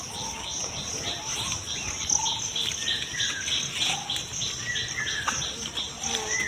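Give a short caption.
Steady, faint chorus of insects with a regular pulsing trill, with scattered short bird chirps. A few sharp clicks and leaf rustles come from ivy gourds being plucked off the vine.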